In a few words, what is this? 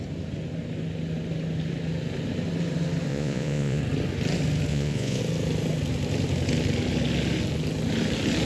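mini bike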